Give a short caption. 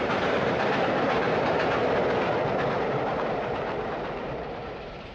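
Mainline steam locomotive working hard up a steep gradient as its train passes close, with the coach wheels clattering over the rail joints.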